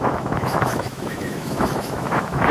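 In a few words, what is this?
wind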